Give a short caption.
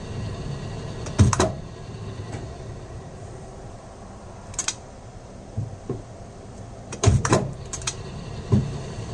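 Sharp metallic clicks and clunks of a small bench lathe's hand levers and tool turret being worked by hand, some single and some in quick clusters.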